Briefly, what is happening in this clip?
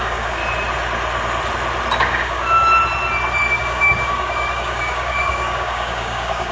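Bucyrus dragline's engine running steadily under load as the machine swings and hoists its bucket.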